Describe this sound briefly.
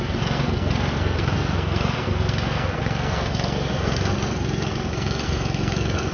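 Portable concrete mixer running steadily, its drum turning a batch of concrete.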